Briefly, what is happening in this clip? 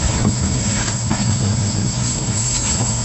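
Steady high-pitched insect chorus of cicadas or crickets.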